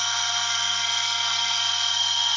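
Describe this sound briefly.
Oil friction test rig running under load: an electric motor spins a shaft while a lever with a 1 kg weight presses a steel sample against it, metal rubbing on metal in engine oil. The result is a steady low hum under a loud, steady high-pitched squeal.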